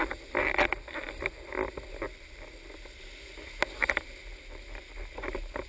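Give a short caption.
Windsurf board riding over waves: steady rushing of water and spray under the board, with frequent short slaps from the chop and wind buffeting on a rig-mounted camera's microphone.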